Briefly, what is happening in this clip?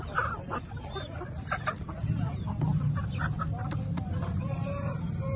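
Caged chickens and roosters clucking and calling in many short calls.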